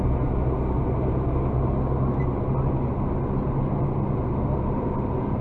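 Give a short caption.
Rubbish truck's diesel engine speeding up under load while the hydraulic bin lifter is worked from the joystick.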